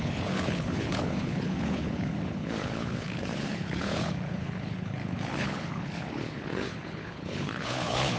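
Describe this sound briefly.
Racing quad (ATV) engines running hard at high revs as the quads pass close by one after another, the engine pitch rising and falling as riders accelerate and back off.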